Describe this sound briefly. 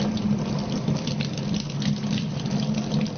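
Kitchen tap running a thin stream into a sink, with a steady low hum under the hiss and small splashes as a cat drinks and bites at the stream.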